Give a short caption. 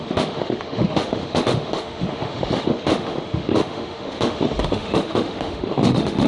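Fireworks going off continuously: rapid sharp bangs of bursting aerial shells and firecrackers over a constant crackle.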